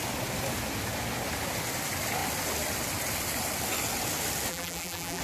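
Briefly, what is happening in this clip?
Water running steadily, a continuous even rush of flowing water.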